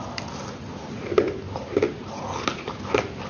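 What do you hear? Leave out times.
Person biting and chewing crispy, soft freezer frost.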